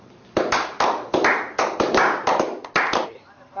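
A few people clapping their hands: sharp separate claps, about five a second, starting about half a second in and stopping a little after three seconds.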